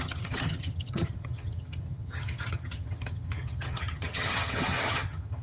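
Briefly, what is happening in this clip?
Handling noise.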